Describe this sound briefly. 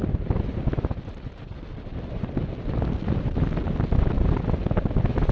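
Airflow buffeting a helmet camera's microphone on a paraglider in flight.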